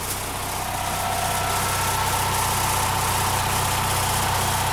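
The truck's six-cylinder engine idling steadily, joined about a second in by a steady mechanical whine from the winch winding in to lift a load on the hoist.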